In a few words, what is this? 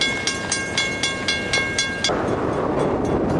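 crossing bell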